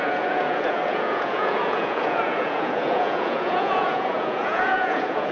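Stadium crowd at a rugby match: a steady hubbub of many voices, with indistinct individual shouts and calls rising out of it now and then.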